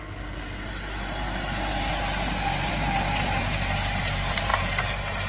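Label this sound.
tractor engine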